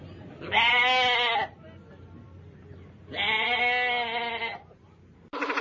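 Sheep bleating: two long bleats, each about a second, with a wavering pitch. Just before the end a different, noisier sound cuts in abruptly.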